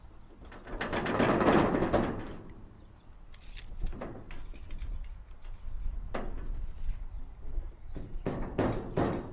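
Ribbed metal roofing panel being shoved across the wooden purlins while it pivots on one screw: a long scrape of sheet metal about half a second in, then shorter scrapes and clunks, with two close together near the end.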